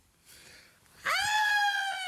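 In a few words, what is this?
crying voice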